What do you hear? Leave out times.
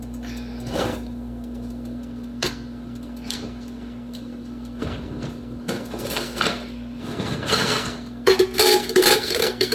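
Scattered clinks, knocks and clatter as cans and a speckled enamel stockpot are handled on a kitchen counter.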